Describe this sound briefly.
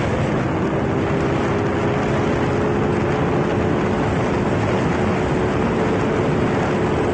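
Yamaha Mio Sporty scooter engine, bored to 160cc with stock head and stock exhaust, running flat out on a top-speed run: a steady high engine drone under heavy wind rush on the microphone.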